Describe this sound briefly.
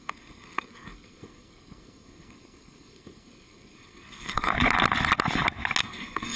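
A dog moving on carpeted stairs, heard through a GoPro Hero 2 strapped to the dog: its paws thud while the camera housing knocks and rubs. A few scattered knocks give way to a quiet pause.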